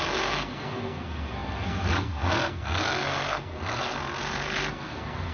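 Monster truck engine revving hard in several short surges as the throttle is blipped on and off, with the truck popping wheelies.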